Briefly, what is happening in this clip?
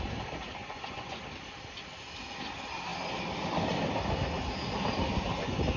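Freight train of loaded car-carrier wagons rolling past close by: a continuous rumble and rattle of wagon wheels with clickety-clack over the rail joints, swelling and easing as different wagons go by.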